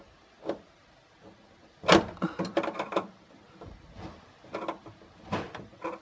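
Scattered clicks, taps and knocks of hands working a compression nut and fitting on a humidifier's solenoid water valve and its plastic housing, the new water supply line being secured. There is a quick run of clicks about two to three seconds in and single knocks after that.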